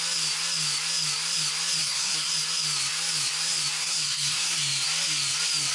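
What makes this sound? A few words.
angle grinder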